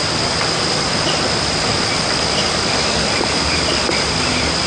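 Crickets trilling steadily at night, one continuous high-pitched note over a faint even hiss, with a couple of tiny clicks.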